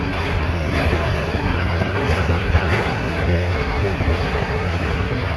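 Passenger train pulling away along a station platform: a steady low rumble of coaches running on the rails.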